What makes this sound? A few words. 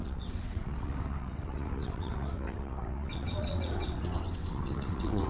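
bird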